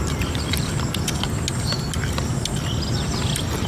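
Chewing and lip-smacking while eating mashed guava (guava vorta): a string of irregular wet mouth clicks, with birds chirping faintly.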